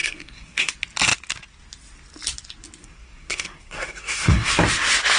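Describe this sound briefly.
Handling noise of craft materials.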